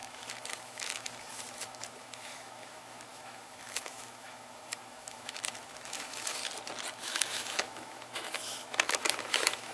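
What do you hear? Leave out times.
Paper and plastic packaging crinkling and rustling as fingers handle it inside a cardboard box.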